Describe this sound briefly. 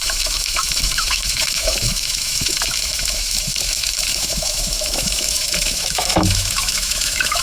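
Underwater sound through a speargun-mounted camera's housing: a steady faint crackle and hiss.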